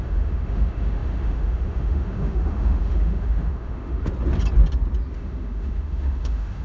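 Mahindra Quanto's diesel engine and tyres heard from inside the cabin while driving: a steady low rumble, with a few clicks about halfway through. The clutch plate has just been replaced, and the clutch is said to be smooth.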